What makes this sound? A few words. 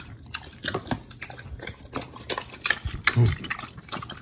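dog drinking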